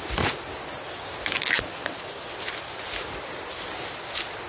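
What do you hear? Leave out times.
Footsteps on a leaf-littered forest trail over a steady high hiss of insects.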